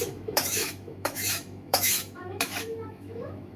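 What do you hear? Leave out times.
A metal spatula scraping and knocking against the inside of a metal kadai as the cooked dish is emptied into a steel bowl: about seven sharp metallic scrapes and clanks at an uneven pace.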